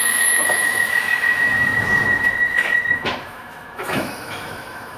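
Interior of a London Underground 1973 Stock train standing at a station. A steady high-pitched tone sounds and cuts off about three seconds in. The doors then close with two knocks a second apart, and the cabin noise drops.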